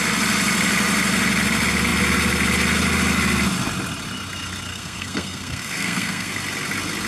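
Nissan Patrol's engine pulling under load as it crawls through snow and mud. The engine note grows a little louder, then falls away suddenly about three and a half seconds in to a quieter run.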